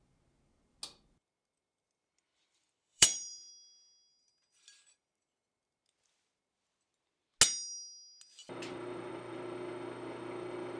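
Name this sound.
drill press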